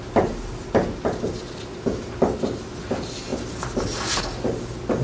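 Dry-erase marker writing on a whiteboard: an irregular string of short taps and strokes as the letters are formed, with one longer, hissier stroke about four seconds in.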